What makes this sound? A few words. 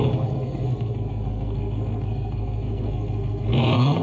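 car exhaust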